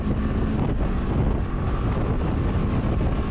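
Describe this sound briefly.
Motorcycle running steadily at road speed, its engine drone mixed with wind rush over the microphone.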